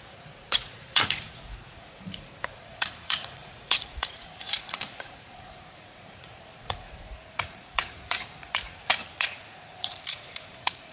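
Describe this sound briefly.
Wood fire crackling.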